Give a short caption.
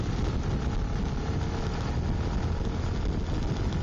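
Wind buffeting the microphone of a camera on a moving motorcycle, with the ride's engine and road noise underneath: a loud, steady low rumble.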